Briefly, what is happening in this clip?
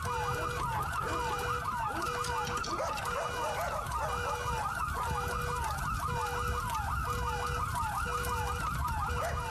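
Several emergency-vehicle sirens sounding at once over a low rumble.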